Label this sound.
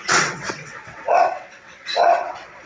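dog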